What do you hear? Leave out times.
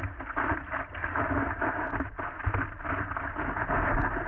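Seawater rushing and splashing against the hull of a 12'6" scow-nosed stand-up paddleboard running downwind, with many irregular slaps and knocks as chop hits the board and the paddle strokes into the water.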